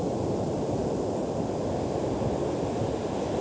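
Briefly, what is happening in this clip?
Rough surf breaking and washing up the sand.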